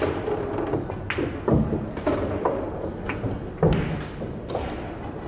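Pool hall ambience: scattered sharp clicks and dull thumps of pool balls and handling, the heaviest thump about four seconds in, over a low murmur.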